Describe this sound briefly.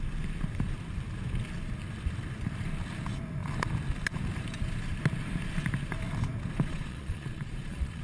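Trek Fuel EX full-suspension mountain bike rolling fast over a dirt trail: tyres on dirt, frame and drivetrain rattling, and wind buffeting the GoPro Hero's microphone.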